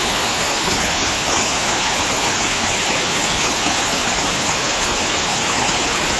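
River rapids: fast water rushing and churning over rocks, a steady unbroken roar of water.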